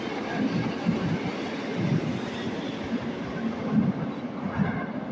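Metro train pulling out of the station, its wheels and running gear rumbling as the last cars pass. The sound fades near the end as the train goes into the tunnel.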